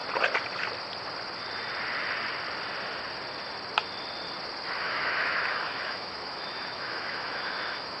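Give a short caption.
Night insect chorus: crickets trilling in a steady, high-pitched drone.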